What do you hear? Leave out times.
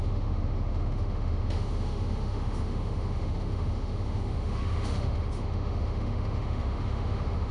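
Alexander Dennis Enviro400 double-decker bus's diesel engine and drivetrain heard from inside the upper deck while driving.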